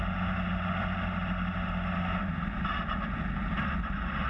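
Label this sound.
car engine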